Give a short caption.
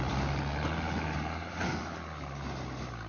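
Mahindra Arjun tractor's diesel engine labouring under heavy load as it hauls a trolley up a steep dirt slope, its pitch dipping and rising.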